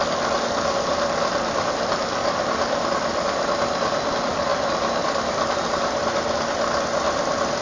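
Bridgeport vertical milling machine running, its spindle turning a face-milling cutter head through a steady cut across a thin plastic part held on a vacuum chuck. The sound is an even, unbroken machining noise with a faint fast patter from the spinning cutter.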